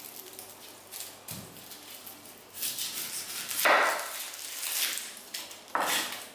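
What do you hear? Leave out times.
An onion being peeled by hand: the dry, papery skin crackling and tearing in irregular bursts, with a knife knocking and scraping on a wooden cutting board.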